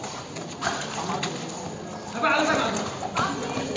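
Kabaddi players' feet thudding and slapping on foam court mats during a raid, with players shouting; the shouting is loudest a little past halfway.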